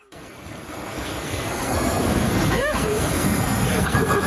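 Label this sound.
water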